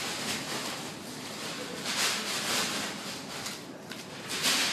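Soft rustling and handling noises: a few brief swells of hiss without any pitch, about a second or two apart.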